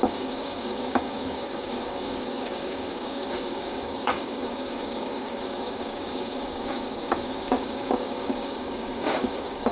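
Diced onion sizzling in melted butter in a frying pan, a steady high hiss at the sauté stage. A wooden spoon clacks against the pan now and then, most sharply about three and a half seconds in.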